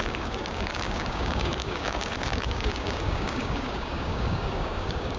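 River water rushing over shallow riffles and rocks, a steady wash, with wind buffeting the microphone as a low rumble. Scattered small clicks and splashes run through the first half.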